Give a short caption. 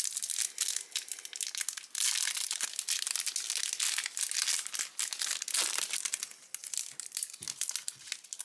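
Foil trading-card booster pack crinkling in the hands and being torn open across its crimped top.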